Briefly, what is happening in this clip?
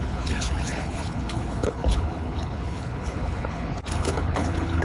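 Skateboards and shoes knocking against a metal fence as skaters climb over it: several sharp knocks.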